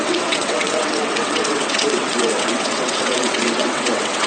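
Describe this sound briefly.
Steady rain falling, with many small drop ticks over an even hiss.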